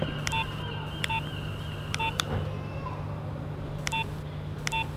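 Mobile phone keypad beeps: about five short tones at uneven intervals as keys are pressed, each with a small click, over a steady low hum.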